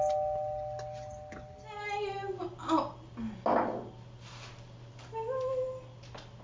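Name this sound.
doorbell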